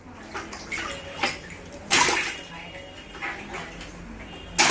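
Water sloshing and splashing in a plastic bucket as a hand presses down on floating water-filled balloons, with two louder sharp splashes about two and four and a half seconds in and a few smaller ones between.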